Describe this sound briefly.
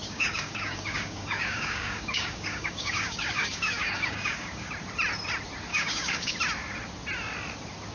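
Red kite chicks calling for food.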